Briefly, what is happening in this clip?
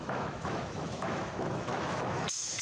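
Steel fencing sabres and footwork in a fast bout: repeated thuds of feet stamping and lunging on a wooden floor.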